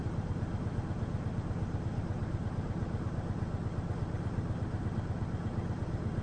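A truck engine idling steadily: a low, even rumble with a fast regular pulse, unchanging throughout.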